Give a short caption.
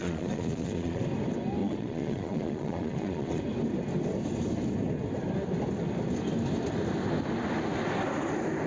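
Neel Sagor Express passenger train rolling along the station track, with wheels clattering over the rail joints and occasional wheel squeal.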